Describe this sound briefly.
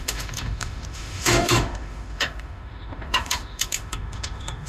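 Click-type torque wrench and socket on wheel lug nuts: a series of sharp metallic clicks and clanks as the socket is fitted and the wrench is pulled.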